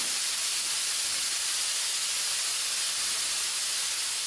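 Air rushing out through the valve of a large 710/55 R30 tractor tyre being deflated: a loud hiss that starts with a sudden burst, holds steady, and eases slightly near the end.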